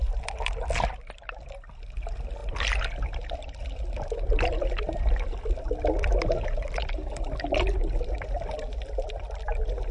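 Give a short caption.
Water heard from just below the sea surface: a steady rushing, bubbling wash with a deep rumble, dotted with many small sharp clicks.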